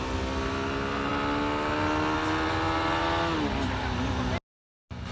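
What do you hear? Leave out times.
Distant motorcycle engine coming up the road.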